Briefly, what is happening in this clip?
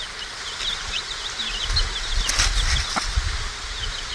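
Chicks less than a week old peeping.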